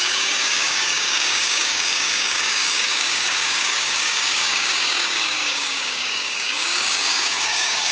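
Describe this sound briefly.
Electric hand drill spinning a grinding bit in the port of a Suzuki Tornado two-stroke cylinder, porting the block.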